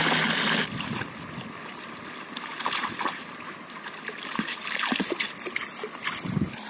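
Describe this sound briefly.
Water in a muddy pool.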